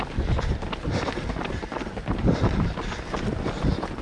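Running footsteps on a tarmac path, heard from a runner carrying the camera: a steady rhythm of low thuds from the strides, several a second.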